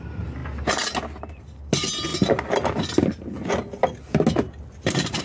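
Metal clinking, knocking and scraping as a car boot's latch mechanism is wrenched loose by hand, in a string of irregular sharp rattles.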